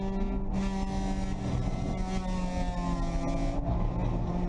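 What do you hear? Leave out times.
Race car engine heard from inside the stripped, caged cockpit under hard driving.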